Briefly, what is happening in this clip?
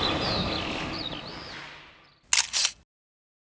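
Birds chirping over open-air background noise.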